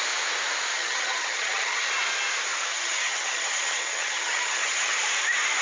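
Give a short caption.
Steady hiss of sea surf washing on a crowded pebble beach, with faint distant voices of bathers.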